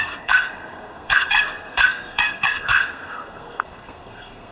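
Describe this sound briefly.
Turkey yelping.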